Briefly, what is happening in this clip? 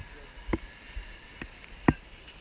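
Metal zip-line pulley trolley clinking and clicking as it is handled: several sharp separate clicks.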